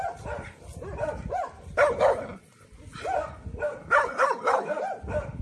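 Young Taiwan dog (Formosan mountain dog), about six months old, giving a rapid volley of warning barks at an approaching stranger, each bark a short rise and fall in pitch, with a brief break about two and a half seconds in.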